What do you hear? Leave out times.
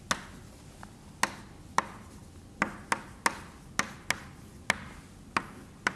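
Chalk tapping against a blackboard while diagrams are drawn: about a dozen sharp taps at irregular spacing.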